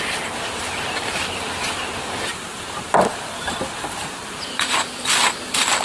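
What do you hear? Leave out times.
Campfire crackling with scattered sharp pops and snaps.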